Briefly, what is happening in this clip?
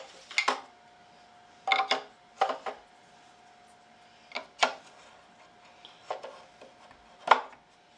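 Plastic and metal parts of an Ultimate Support Apex AX-48 Pro keyboard stand clicking and knocking as its tri-bar arms are slotted into the brackets on the column: about a dozen sharp knocks at irregular intervals, some in quick clusters, over a faint steady tone.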